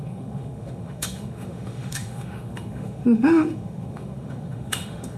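Close-up chewing of a mouthful of sauced food, with a few soft wet mouth clicks and a short hummed 'mm' about three seconds in.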